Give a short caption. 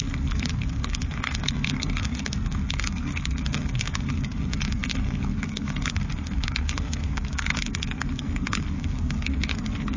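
Steady, muffled low rumble of a fishing boat running through rough sea, with many sharp, irregular ticks of raindrops and spray striking the camera.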